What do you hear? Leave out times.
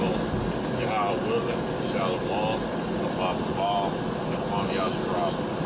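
Steady engine and road noise heard from inside a vehicle cabin cruising on a highway, with a constant low hum. Indistinct voices murmur over it at times.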